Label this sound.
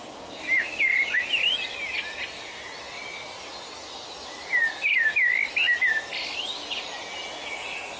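bird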